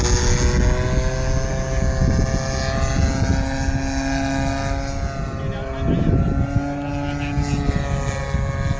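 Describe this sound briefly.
DLE 20cc single-cylinder two-stroke gasoline engine of an RC model plane (Rans S-20 Raven) in flight.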